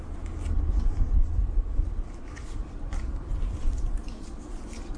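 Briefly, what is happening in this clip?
Muffled rubbing and scraping as a full-face motorcycle helmet is worked down over the head and its chin strap adjusted, with a few short clicks, over a steady low rumble.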